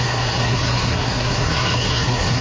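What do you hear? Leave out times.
Yanmar mini excavator's diesel engine idling steadily, with no revving or change in pitch.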